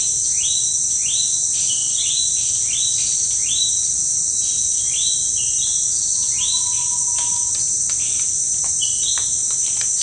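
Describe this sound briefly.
Rainforest insects droning steadily at a high pitch.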